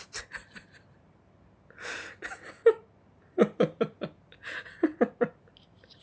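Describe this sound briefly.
A man laughing under his breath: breathy huffs and snickers.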